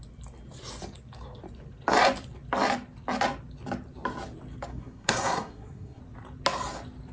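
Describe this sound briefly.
Close-miked eating sounds: a wooden fork and a wooden spoon scraping and scooping crumbly food across a wooden board, mixed with chewing.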